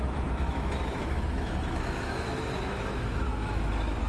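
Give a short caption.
Three city transit buses, an RTS-06, an Orion V and an Orion VII hybrid-electric, turning a corner one after another close by, their engines running loudly with a steady low rumble.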